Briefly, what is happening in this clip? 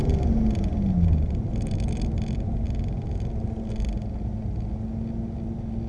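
Ferrari 458's 4.5-litre V8 engine heard from inside the cabin.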